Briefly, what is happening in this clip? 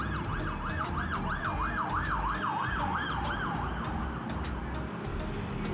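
An emergency-vehicle siren yelping.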